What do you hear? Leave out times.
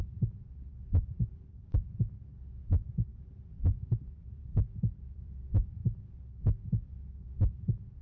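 Soundtrack heartbeat effect.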